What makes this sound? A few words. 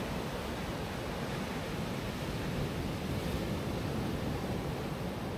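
ocean waves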